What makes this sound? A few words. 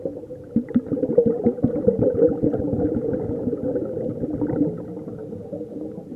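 scuba bubbles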